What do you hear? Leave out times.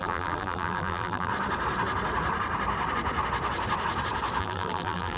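Model Union Pacific steam locomotives running on a layout, with a steady steam hiss.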